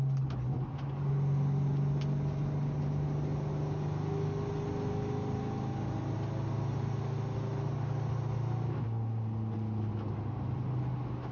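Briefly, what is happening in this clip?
Mazda B2200 pickup's 2.2-litre four-cylinder engine running at a steady cruise, heard from inside the cab.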